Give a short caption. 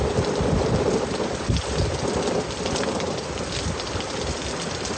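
Steady heavy rain from a hurricane rainstorm.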